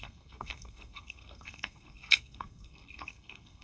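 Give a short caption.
Close-miked eating of spicy noodle soup.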